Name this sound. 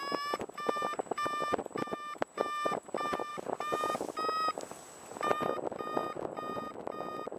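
variometer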